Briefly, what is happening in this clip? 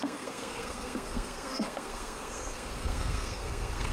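Honey bees buzzing steadily around an opened hive, with scattered sharp clicks and knocks from the wooden hive boxes being worked.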